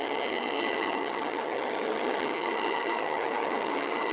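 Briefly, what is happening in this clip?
GWR Class 387 electric multiple unit pulling away from the platform: the traction motors whine, rising in pitch as it gathers speed, over a rumble of wheels on the rails with a steady high tone above.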